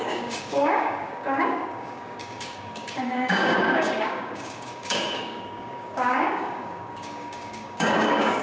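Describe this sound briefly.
Weight stack of a Hoist selectorized leg press clanking as it is worked through reps.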